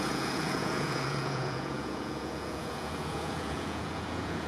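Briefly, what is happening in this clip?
Diesel tractors driving past close by one after another, engines running steadily at road speed with their pitch shifting as each comes and goes, over tyre noise on the tarmac.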